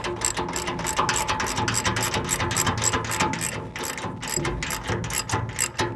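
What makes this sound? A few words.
ratchet wrench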